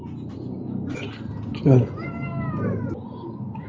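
A single drawn-out animal call, rising then falling in pitch and lasting about a second, begins about two seconds in. A short louder sound comes just before it, over faint background noise.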